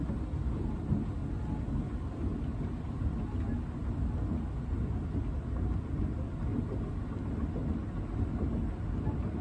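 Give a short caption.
Mitsubishi escalator running, heard from on board: a steady low rumble of the moving steps and drive.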